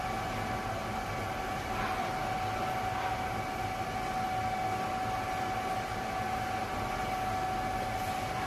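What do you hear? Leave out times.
Airport baggage conveyor belt running: steady machine noise with a constant whine over it.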